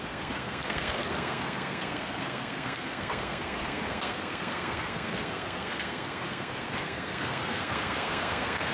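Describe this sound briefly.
Footsteps and light crunches on dirt and dry leaf litter, scattered and irregular, over a steady outdoor hiss that grows slightly louder.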